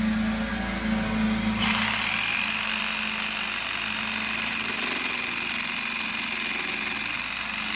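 Jigsaw cutting through a Trex composite deck board. A steady high motor whine comes in about two seconds in and winds down near the end.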